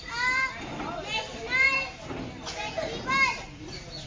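Children's high-pitched voices, with three loud calls whose pitch rises and falls, about a second and a half apart, over a steady background of murmur.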